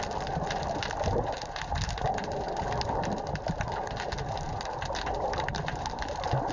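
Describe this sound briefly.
Underwater sound picked up through an action camera's waterproof housing: a steady, muffled wash of water noise with a dense crackle of small clicks.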